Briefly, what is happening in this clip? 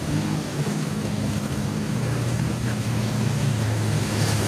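Small sea waves washing and splashing against shore rocks, over a steady low hum of a distant motorboat engine.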